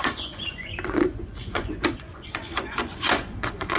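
Sharp plastic clicks and clunks from handling a Sony double-cassette boombox: a cassette and the tape-deck doors and keys being worked. There are about half a dozen separate clicks, the loudest a little past three seconds in.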